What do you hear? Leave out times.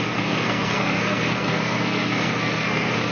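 Small petrol engine driving a belt-driven compost grinder, running steadily at speed.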